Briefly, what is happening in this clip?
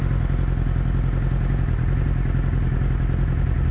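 Sport motorcycle engine running steadily at cruise.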